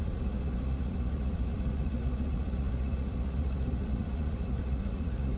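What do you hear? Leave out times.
CP class 1400 diesel-electric locomotive idling steadily at a standstill.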